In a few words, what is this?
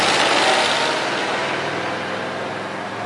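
vehicle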